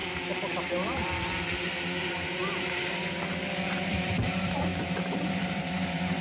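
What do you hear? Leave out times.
Quadcopter drone on an F450 frame hovering, its electric motors and propellers giving a steady hum of several stacked tones.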